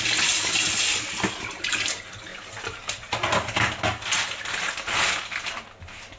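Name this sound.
water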